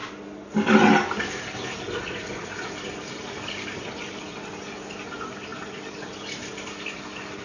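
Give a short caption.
Aldi front-load washing machine filling with water.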